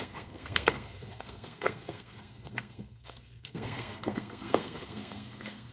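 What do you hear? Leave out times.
Dyed gym chalk reforms crushed and crumbled by hand.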